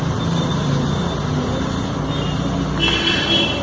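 Steady rumble of road traffic passing by, with a brief high tone about three seconds in.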